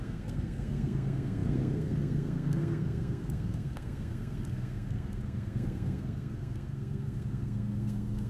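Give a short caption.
Busy night-street ambience: motor vehicles running past in steady traffic.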